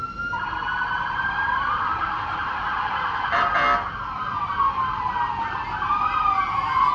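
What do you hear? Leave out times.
Several police sirens on passing patrol cars and pickups sounding at once: overlapping wails that rise and fall.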